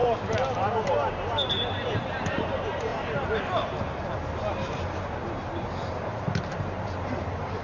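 Players shouting to each other on a football pitch, with a few sharp ball kicks; the clearest kick comes about six seconds in. A brief high tone sounds just under one and a half seconds in.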